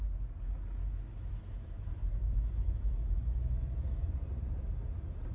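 Low, steady rumble of a car's engine and tyres on the road, heard from inside the cabin while driving.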